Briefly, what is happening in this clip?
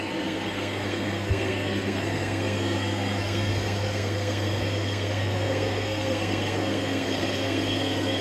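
An electric motor with a fan switches on.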